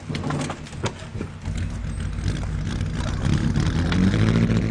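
Early vintage car engine starting up. A few light clicks come first, then a low engine note builds and keeps running, rising and getting louder near the end.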